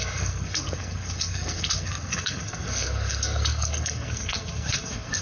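Mouth sounds of people eating peeled boiled eggs: chewing, with irregular sharp clicks and lip smacks scattered throughout.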